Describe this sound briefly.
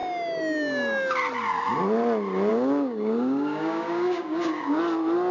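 Porsche 911 GT3 rally car's flat-six engine at full stage pace, revs rising and falling through gear changes.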